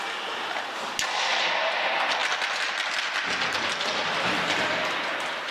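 An ice hockey shot: a single sharp crack of stick on puck about a second in, followed by a few seconds of rink crowd noise with scattered claps and knocks.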